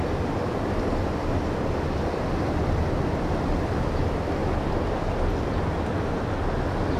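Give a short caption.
Water rushing over a low weir into a shallow rapid: a steady, even roar of white water.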